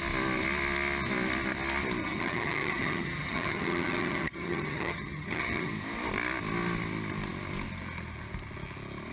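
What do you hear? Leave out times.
Honda TRX450R quad's single-cylinder four-stroke engine revving hard under racing load.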